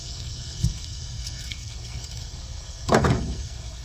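Handling noises as things are fetched: a short knock about a second in, then a louder thud about three seconds in, over a steady low rumble.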